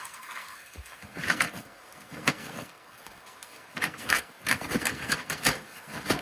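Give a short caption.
Soft, steady rain patter with scattered drips.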